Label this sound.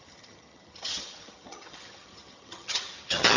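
oven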